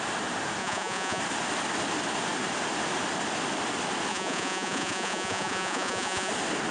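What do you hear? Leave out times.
Rough, stormy sea surf: a continuous wash of breaking waves.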